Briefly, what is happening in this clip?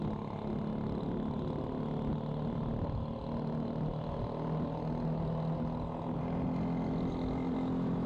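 Road traffic heard from a moving e-bike: the engines of motorcycle sidecar tricycles running close by over a steady rush of wind on the microphone.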